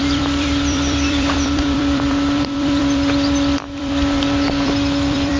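Water pump running with a steady, even-pitched hum, pumping out floodwater through a hose, while small birds chirp now and then. The hum dips out briefly about three and a half seconds in.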